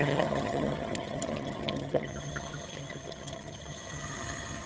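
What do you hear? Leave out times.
Scuba regulator exhaust bubbles heard underwater.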